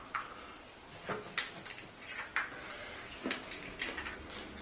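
Crab-leg shells being cracked and pulled apart by hand: several short, sharp crackles and snaps, a few seconds apart.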